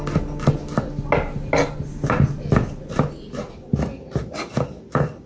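Chef's knife mincing garlic on an end-grain wooden cutting board: irregular knocks of the blade on the wood, a few a second.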